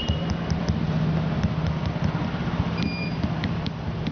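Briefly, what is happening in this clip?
Steady background street-traffic noise with short vehicle-horn toots.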